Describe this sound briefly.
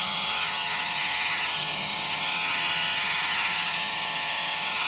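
Cordless electric beard trimmer buzzing steadily as it is run through a beard on the cheek.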